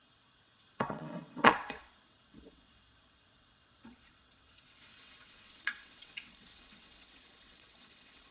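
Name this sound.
frying oil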